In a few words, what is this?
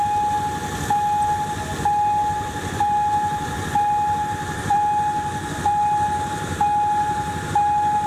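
level crossing signal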